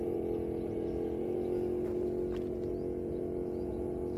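Electric RC scale crawler's motor and gears whining steadily as it drives. Faint bird chirps come in during the second half.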